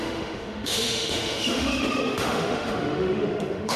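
Badminton rackets striking a shuttlecock in a rally: three sharp hits about a second and a half apart, over a steady background murmur.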